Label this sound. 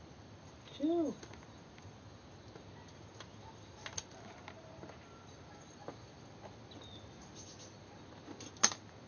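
cat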